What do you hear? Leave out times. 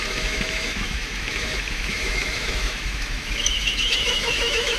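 Electric go-kart's motor whining as it laps.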